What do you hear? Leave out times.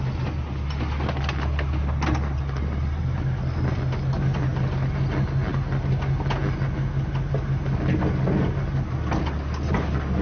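1977 Chevy K10 pickup's engine running low and steady, heard from inside the cab while it creeps through tall grass and brush off-road. Scattered knocks from the truck jolting over the rough ground.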